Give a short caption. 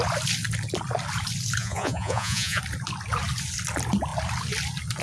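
Shallow stream water trickling and gurgling, with many small drips and plops over a low steady rumble.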